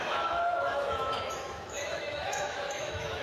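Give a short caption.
Basketball bouncing on a hardwood gym floor during play, under continuous shouting and calling from players and the bench, echoing in a large gymnasium.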